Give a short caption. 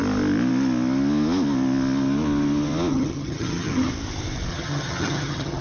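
Beta 390RRS four-stroke single-cylinder dirt bike engine running under load on the trail. Its note rises and falls several times as the throttle is worked.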